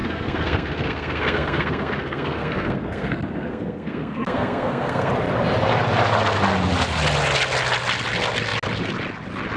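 Radial piston engines of WWII warbirds flying by. About halfway through, a plane makes a loud pass and its engine pitch falls as it goes by.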